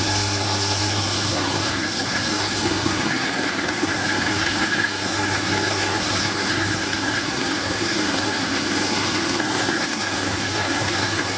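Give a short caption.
Belt-driven milling machine running steadily at about 2000 RPM, a constant motor-and-spindle hum, while a homemade pointed carbide flow drill spins against a hardened steel file, trying to heat it by friction and melt through.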